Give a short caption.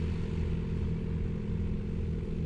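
Light aircraft's piston engine and propeller running steadily.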